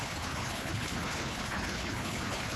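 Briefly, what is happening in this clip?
Heavy rain mixed with hail pelting the ground and nearby surfaces: a steady, dense hiss with scattered sharp ticks of hailstones striking.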